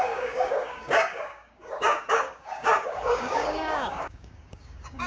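Several dogs barking and yipping together, a dense overlapping chorus at first, then separate sharp barks and a few higher rising-and-falling yelps, with a short lull before more barks near the end.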